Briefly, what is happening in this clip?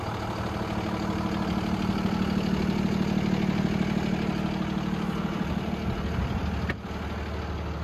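Freightliner M2 truck's Cummins ISB diesel idling steadily, its level rising and falling.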